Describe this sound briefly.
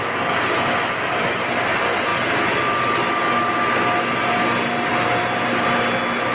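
Ice-plant refrigeration compressors and their electric drive motors running together: a loud, steady machine drone with a few steady whining tones held through it.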